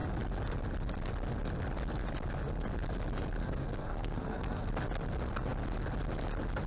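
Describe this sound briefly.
Car tyres running on a gravel road at about 60 km/h, heard from inside the cabin: a loud, steady rumble with many small clicks of loose stones.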